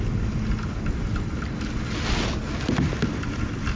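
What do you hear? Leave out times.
A baitcasting reel being cast and reeled in from a kayak.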